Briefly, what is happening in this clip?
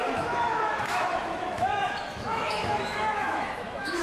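Live sound of a basketball game in a gymnasium: a basketball bouncing on the hardwood court among players' and spectators' voices, all echoing in the large hall.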